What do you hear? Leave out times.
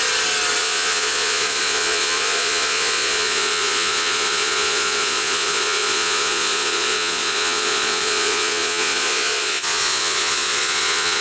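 Portland 14-inch electric chainsaw running and cutting into a log: a steady motor whine whose pitch sags and recovers as the chain bites into the wood.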